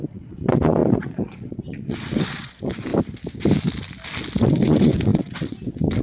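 Footsteps crunching and rustling through dry leaf litter, as a run of short, uneven strokes.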